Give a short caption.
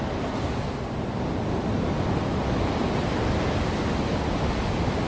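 Ocean waves breaking and surging over a rocky shore.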